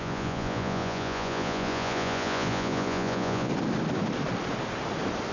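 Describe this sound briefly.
Ocean surf washing and breaking in rough water, with wind buffeting the microphone.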